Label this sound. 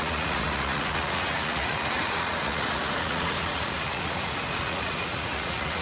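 freight train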